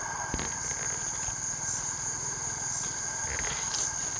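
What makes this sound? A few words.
insects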